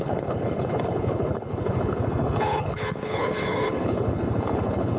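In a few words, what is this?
motorcycle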